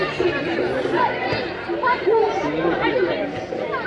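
Several people's voices chattering at once, overlapping, with no single clear speaker.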